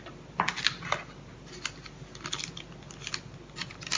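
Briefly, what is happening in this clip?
Baking paper crinkling and crackling in irregular runs of quick, sharp ticks as it is folded and pressed down along the edges of a loaf tin.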